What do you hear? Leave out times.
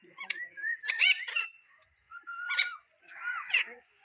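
Alexandrine parakeet calling.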